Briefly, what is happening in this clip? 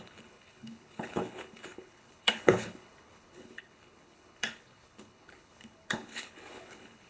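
Metal spoon stirring chopped raw mango pieces coated in spice powder in a steel bowl: irregular scrapes and clinks against the bowl.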